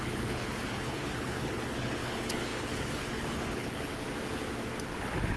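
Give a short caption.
Steady street-traffic noise with a constant low engine hum.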